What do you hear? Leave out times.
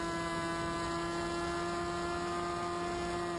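Model flying wing's motor and propeller heard from on board: a loud, steady buzzing drone with a clear pitch.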